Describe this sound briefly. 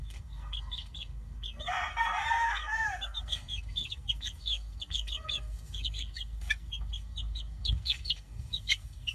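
American gamefowl.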